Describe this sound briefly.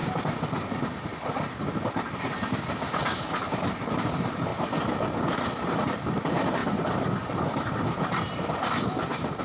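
Track sound of a moving LHB passenger coach: its wheels running over the rails, a steady loud rumble with many short sharp clicks and knocks.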